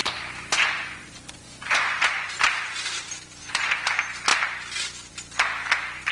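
Hand drum struck in a rhythm, with an audience clapping along in time in repeated bursts.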